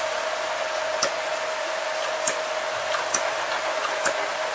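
OS 40 FSR two-stroke glow engine, freshly fitted with a new piston ring, being flipped over by hand with its propeller. It gives a handful of faint, irregular clicks as it passes through compression, a sign of decent compression.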